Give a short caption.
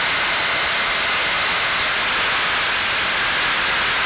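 Reciprocating saw cutting into a 12-gauge 304 stainless steel catalytic converter shield, running at full speed with a steady high whine and making slow progress through the thick stainless.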